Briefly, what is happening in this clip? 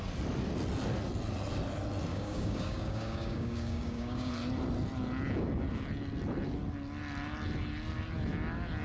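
Off-road racing vehicle engines running hard, their pitch rising and falling with the throttle.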